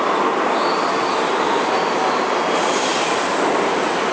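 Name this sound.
subway train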